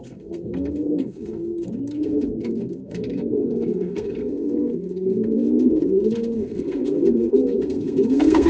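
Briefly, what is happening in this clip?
Several racing pigeons cooing in their loft, with many rising-and-falling coos overlapping without a break.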